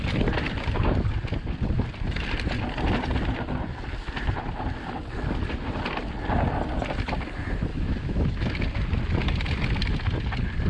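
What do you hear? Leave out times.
Wind buffeting the microphone of a mountain bike descending a steep trail at speed, over a constant clatter of knocks and rattles from the tyres and bike running over rough dirt and rocks.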